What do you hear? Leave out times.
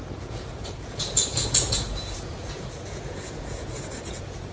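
Graphite pencil scratching faintly on drawing paper in short strokes.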